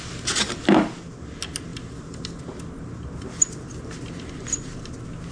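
Hands fitting a bolt-on piercing (saddle) valve onto a copper refrigerant line: a brief rustle and one sharp knock about half a second in, then scattered light metal clicks and taps from the valve bracket and screws, over a low steady hum.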